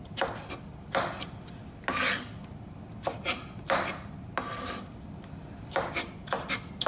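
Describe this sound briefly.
Chef's knife chopping tomatoes on a wooden cutting board.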